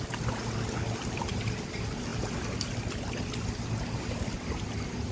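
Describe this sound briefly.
Steady rush of the fast-flowing Niagara River current along the shore, with a low rumble underneath and a couple of faint clicks.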